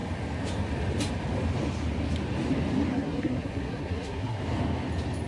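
Steady rumble of a moving passenger train heard from inside the coach, with a few faint clicks.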